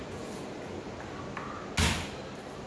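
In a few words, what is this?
knife smack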